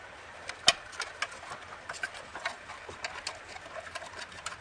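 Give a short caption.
Irregular small metallic clicks and taps of hands and a small open-end wrench working a wire's terminal nut on the back of a 1948 Chevrolet gas gauge.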